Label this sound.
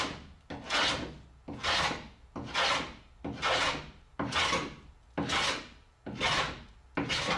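hand plane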